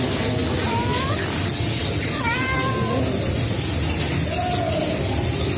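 Cat meowing three times: short calls about a half, two and a half and four and a half seconds in, the middle one the longest, over steady background noise.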